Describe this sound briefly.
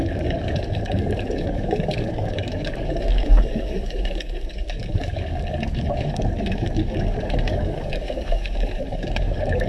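Scuba diver breathing through a regulator underwater.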